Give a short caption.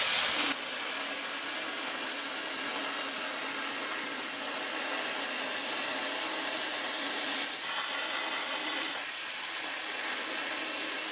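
Plasma torch on a CNC plasma table cutting steel plate: a steady air-plasma hiss.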